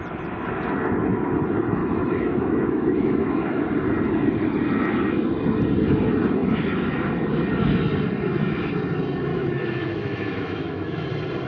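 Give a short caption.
Airbus A330-343 jet airliner with Rolls-Royce Trent 700 turbofans, climbing out at takeoff power directly overhead. It makes a loud, steady rushing engine noise with a slow sweeping, phasing quality as it passes.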